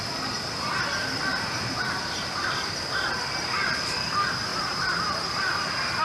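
Crows cawing in a series of short calls, faint at first and louder near the end, over a steady high-pitched hum.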